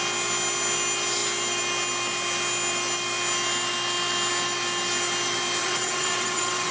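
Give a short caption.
Fein Multimaster oscillating tool running, its blade grinding out tile grout.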